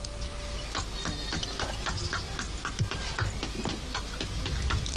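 Fresh green bean pods being snapped and split open by hand to shell the beans: a quick run of sharp, crisp clicks, about three or four a second.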